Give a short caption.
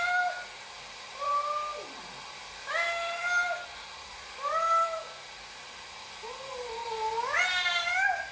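Cats fighting.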